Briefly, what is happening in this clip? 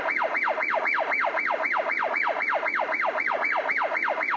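A steady, rapidly pulsing siren-like tone that repeats evenly without changing pitch.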